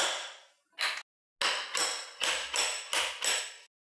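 A long masonry drill bit being pushed and locked into a rotary hammer drill's chuck: sharp metallic clicks and clacks, each ringing briefly. One click comes just in, another about a second in, then six in quick succession, about three a second.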